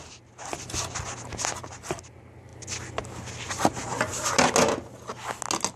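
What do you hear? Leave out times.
Handling noise from a phone being picked up and repositioned: irregular rubbing, scraping and knocks against its microphone, coming in uneven bursts with short pauses.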